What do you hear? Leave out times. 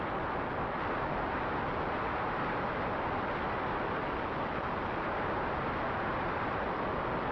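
Steady rush of airflow and propeller noise from a small propeller plane in flight, heard from a camera on its nose, with a faint steady whine underneath.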